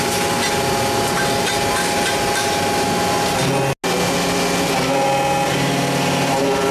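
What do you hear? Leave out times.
Alpha 500-ton powder compacting press running while pressing powder-metal parts: a loud, steady machine noise with a constant hum in several pitches over a broad mechanical hiss.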